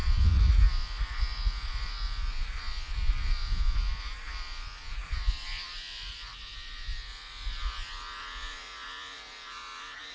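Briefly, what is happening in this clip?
Wahl electric hair clippers buzzing while cutting short hair.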